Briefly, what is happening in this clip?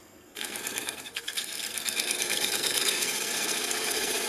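Gouge cutting into a hawthorn burl blank cast in epoxy resin as it spins on a wood lathe: a continuous loud cutting noise over the lathe's steady hum.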